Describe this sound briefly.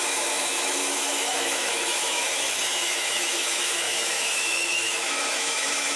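Band saw running and cutting through the rubber recoil pad on a wooden rifle stock, trimming off its overhang. A steady loud noise with a faint whine that drifts up and down in pitch as the blade works along the pad.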